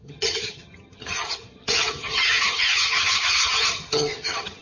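A spoon stirring and scraping scrambling egg mixture around a metal kadai as it fries into egg bhurji, in short strokes with a loud, dense stretch of scraping and frying hiss through the middle couple of seconds.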